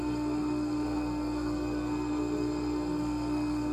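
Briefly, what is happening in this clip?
Jacuzzi running: a steady motor hum with one strong low tone over an even wash of churning water, unchanging throughout.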